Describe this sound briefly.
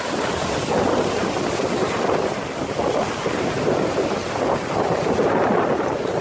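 Sea surf breaking and washing over shoreline rocks, mixed with wind buffeting the microphone: a continuous rushing noise that swells and eases.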